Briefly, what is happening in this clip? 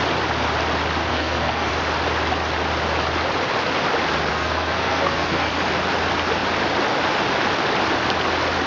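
Shallow rocky river rushing and splashing over stones, a steady, even noise of running water.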